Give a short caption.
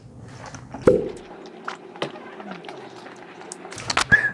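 A few sharp knocks.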